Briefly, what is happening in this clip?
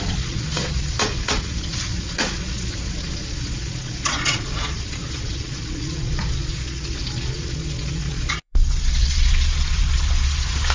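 Pork sizzling in hot oil in a metal wok while being stirred with a metal spatula: a steady frying hiss.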